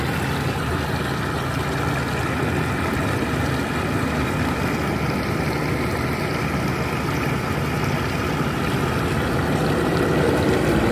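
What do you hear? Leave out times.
Sand-and-water slurry from a sand-pumping line rushing down a tarpaulin-lined channel, with a faint steady hum underneath.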